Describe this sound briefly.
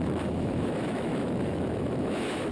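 Loud rushing wind buffeting the microphone over a low aircraft engine drone, starting abruptly and running steadily, with brief surges in the wind noise.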